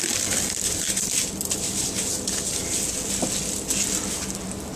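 Plastic cling wrap crinkling as it is stretched and pressed around a bowl, sharp crackles in the first second and a half, then only faint crackles and a small click.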